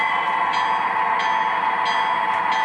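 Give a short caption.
Model train rolling past, an Illinois Central SD40-2 model diesel pulling boxcars: a steady motor whine and wheel rumble.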